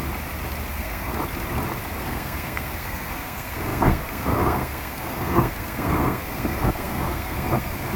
Vilnius, Lithuania, an attempt to listen underwater
not the best season for hydrophone, but...
Vilniaus miesto savivaldybė, Vilniaus apskritis, Lietuva